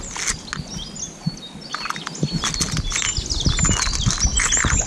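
A songbird singing quick repeated sweeping notes that start about three seconds in, over small clicks and rattles of metal spinner lures being picked through in a plastic lure box.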